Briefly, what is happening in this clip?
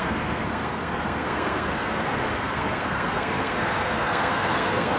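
Steady rumble of road traffic and a freight train on the tracks below.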